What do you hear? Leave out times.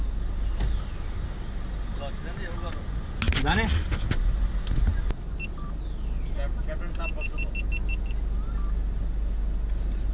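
Steady low rumble inside a stationary car's cabin.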